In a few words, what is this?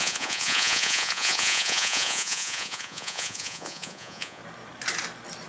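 plastic packaging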